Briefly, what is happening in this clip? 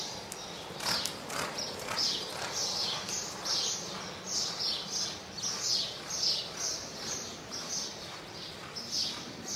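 Horse loping on arena dirt.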